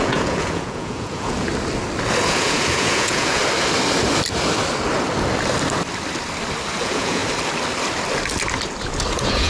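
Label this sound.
surf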